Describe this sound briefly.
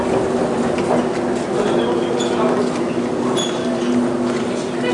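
Underground train noise in a station: a rumbling train.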